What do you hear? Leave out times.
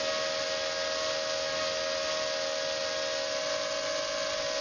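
FPV quadcopter's brushless motors and propellers whining, heard from the onboard camera, the pitch rising and falling with throttle.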